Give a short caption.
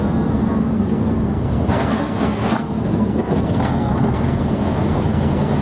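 Diesel truck engines running steadily under load as a pickup in four-wheel-drive low slowly tows a semi-truck to bump-start it.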